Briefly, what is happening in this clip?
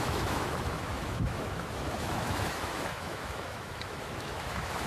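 Sea waves washing against the rocks and sand, swelling and easing a few times, with wind rumbling on the microphone.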